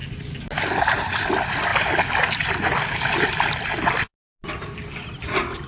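Shallow floodwater splashing and sloshing around a person's legs as they wade through a flooded rice field, a quick run of small splashes. The sound breaks off for a moment about four seconds in.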